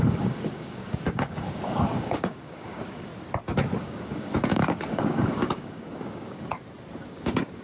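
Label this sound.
fireworks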